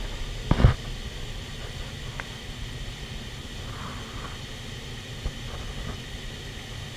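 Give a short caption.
Swollen mountain river rushing in a steady roar. A few sharp knocks and clicks fall in the first part.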